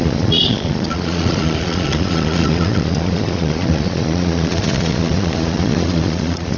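Motorcycle running at road speed, its engine rumble mixed with wind buffeting the microphone.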